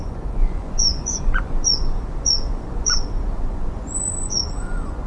A walnut tree, Katesgrove, Reading, Reading, UK - Sparrow in the Walnut tree
This year there are many sparrows nesting in the roof and in the garden. Their insistent call has really defined the texture of this spring and summer, a constant sonic presence in the garden. They especially like to sing in a nearby walnut tree but also in the tree which is next to this in the neighbouring garden. I strapped my recorder into the tree one fine afternoon to document these special sounds. You can also hear the red kites and the crows that live in our neighbourhood. I really love these sounds as a kind of foreground for the background sounds of where we live - the vague and omnipresent traffic bass; the deep blurry presence of planes in the sky; and the soughing of the wind through all the close together suburban gardens... you can hear blackbirds too. Sorry it's a bit peaky in places... the sparrow got quite close to the recorder I think. Maybe he wants to be a rockstar of aporee.
12 May 2015